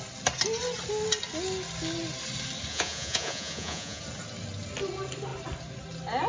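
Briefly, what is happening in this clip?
Diced potatoes sizzling as they fry in a stainless steel pan, a metal slotted spoon stirring and scraping against the pan with frequent sharp clicks.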